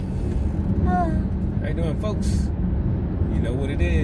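Steady low rumble of a car heard from inside its cabin, with a few short bits of voice over it.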